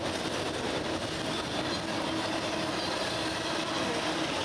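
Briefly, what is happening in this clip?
Double-stack intermodal freight cars rolling past at speed: a steady, loud rumble and clatter of steel wheels on the rails, with occasional wheel squeal.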